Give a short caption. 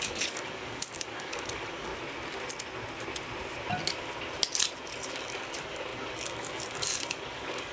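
Garlic cloves being peeled with a small kitchen knife over a plate: irregular sharp clicks and crackles of the papery skin, with the odd light tap on the plate.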